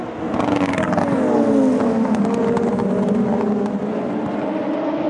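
A field of Super Formula single-seater race cars accelerating away from a standing start. Their 2.0-litre turbocharged four-cylinder engines make many overlapping notes that rise and fall in pitch, with a few sharp crackles.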